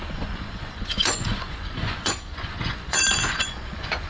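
Steel bar striking the rail and its fittings: several sharp metallic clinks about a second apart, the loudest, a little past the middle, ringing briefly.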